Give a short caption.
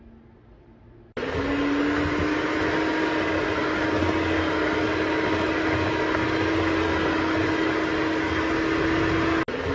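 Electric hand mixer beating cheesecake batter of eggs, cream cheese and cornflour in a steel bowl.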